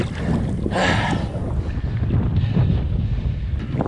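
A released shark splashing through shallow water as it swims off, with a louder splash about a second in, over a steady rumble of wind on the microphone.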